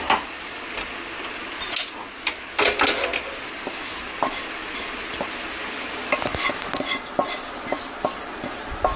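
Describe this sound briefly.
Wooden spatula scraping and knocking against a nonstick pan as roasted coriander seeds are emptied into a glass bowl: scattered sharp knocks with a run of lighter taps later on.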